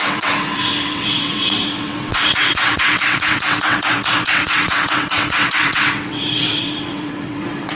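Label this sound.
pen on glass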